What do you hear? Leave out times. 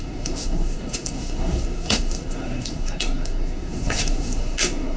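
Trading cards and a foil pack wrapper being handled: scattered crisp snaps and rustles of card on card.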